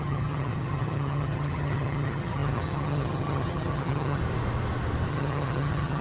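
Gas furnace's induced-draft motor running with a steady low hum. The gas valve has no power, so the burner stays unlit: the burner's temperature limit sensor reads open, which the technician takes for a failed sensor.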